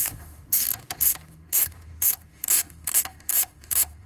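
Hand ratchet wrench with an 8 mm socket clicking in short bursts, about two a second, as it is swung back and forth to back out the bolt holding the anode on the Bravo 3 outdrive's trim cylinder.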